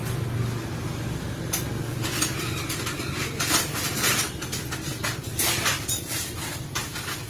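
Scattered metallic clinks and knocks as the bare Honda Click 125 engine crankcase and its bolts are handled, over a steady low hum.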